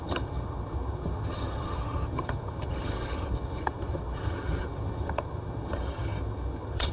Sound effects > Objects / House appliances
OBJWrite-Blue Snowball Microphone, MCU Highlighter, Cap Off, Highlight, Cap On Nicholas Judy TDC
A highlighter cap off, highlighting and cap on.
off, Blue-Snowball, cap, Blue-brand, foley, highlight, highlighter